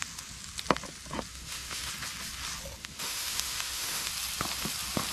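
Onions and mushrooms sizzling in a frying pan over a wood campfire, with a few sharp clicks and knocks, the loudest about half a second in. The sizzle turns louder and steadier a little under three seconds in, with the pan sitting over the flames.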